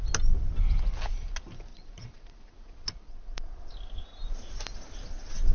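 Low wind rumble on the microphone, with scattered sharp clicks as cable and fittings are handled on aluminium roof mounting rails. A brief high chirp comes about three and a half seconds in.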